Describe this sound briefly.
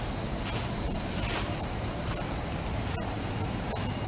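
A steady, high-pitched chorus of insects.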